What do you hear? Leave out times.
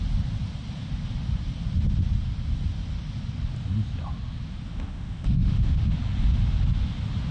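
Wind buffeting the microphone, a low uneven rumble that swells in gusts.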